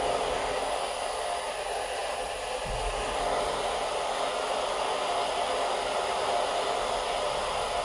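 Handheld gas torch flame hissing steadily as it heats a seized stud in an aluminium cylinder head.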